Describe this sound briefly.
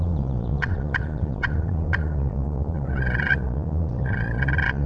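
Wild turkey sounds.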